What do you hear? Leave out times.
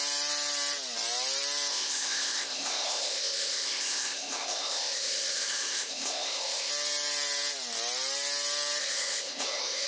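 Two-stroke chainsaw ripping lengthwise along a bangkirai hardwood log at full throttle.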